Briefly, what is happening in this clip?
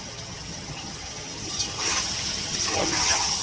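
Soya chunks and potatoes sizzling in an aluminium pot as a steel spatula stirs them.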